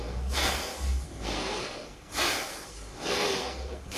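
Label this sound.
bokken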